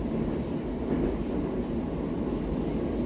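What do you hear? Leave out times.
Moscow Metro train running between stations, heard from inside the carriage: a loud, steady low rumble of wheels on the rails.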